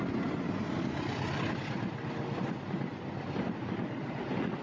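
A diesel locomotive and its passenger carriages passing close by at speed: a steady rumble with a rapid, irregular clatter of wheels over the rails, and wind on the microphone.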